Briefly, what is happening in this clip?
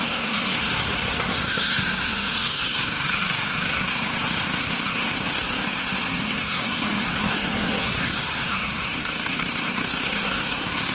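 Briggs & Stratton LO206 single-cylinder four-stroke kart engine running hard at racing speed, close up from on board. Its revs rise and fall again and again as the kart brakes for corners and accelerates out of them, over a steady hiss.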